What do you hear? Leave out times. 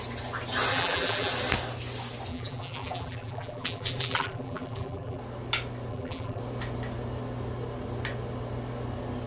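Scattered sharp clicks and knocks of wooden alphabet puzzle pieces being set into the board and against the tile floor, one or two at a time with long gaps, over a steady low hum.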